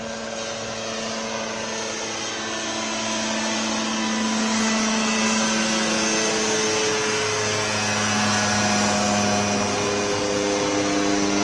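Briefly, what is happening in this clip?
Weight-shift microlight trike's propeller engine droning as it flies low overhead.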